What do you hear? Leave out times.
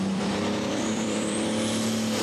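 Pulling tractor's engine running flat out while hauling a weight-transfer sled, a dense loud noise.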